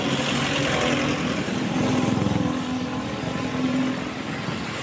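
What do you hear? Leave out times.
Road traffic going by: motorcycles and cars passing close, their engines swelling and fading one after another over a steady street din.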